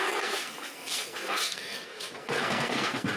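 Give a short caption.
Ice cubes clattering and rattling in the plastic bin of a twist-tray ice maker as it is handled. The sound comes in several bouts with sharper plastic knocks, loudest a little after the midpoint.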